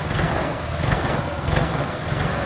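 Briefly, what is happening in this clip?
Engine of a small tracked carrier running with a steady low chug as it crawls down an embankment.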